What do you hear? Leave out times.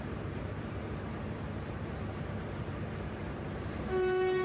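A diesel passenger train stands at a station with a steady low engine rumble.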